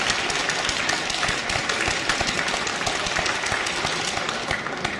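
Spectators applauding: many hands clapping unevenly, thinning and fading toward the end.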